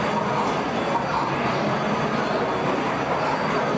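Arcade din: a loud, steady wash of noise from the game machines and the crowd around them.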